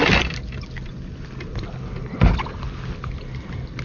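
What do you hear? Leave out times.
A fish swung up on a line and coming off the hook over a fishing boat.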